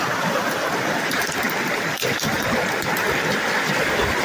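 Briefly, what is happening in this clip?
Shallow mountain river, slowed to a trickle, running over rocks as a steady hiss. A few sharp snaps and rustles of brush and twigs sound underfoot.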